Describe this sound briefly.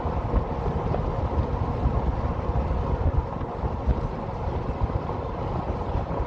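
Steady drone of a vehicle driving, heard from inside the cabin: road and engine noise with a faint steady hum.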